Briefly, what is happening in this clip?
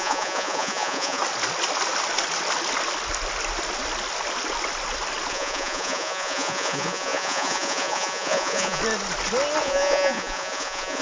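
Steady rush of a shallow river flowing over gravel, with water sloshing in a bucket as a sluice's miner's moss mat is rinsed in it.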